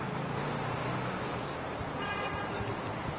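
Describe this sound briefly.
Steady city street traffic noise, with a vehicle engine passing through.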